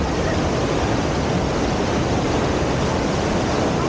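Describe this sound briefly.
Steady rush of churning water around a river rapids ride raft, heard from on board.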